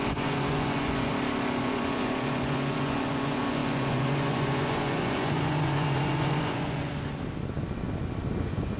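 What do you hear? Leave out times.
Motorboat engine running steadily under way, mixed with rushing wake water and wind on the microphone.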